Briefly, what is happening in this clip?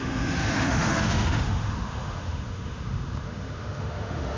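Vehicles passing on the road.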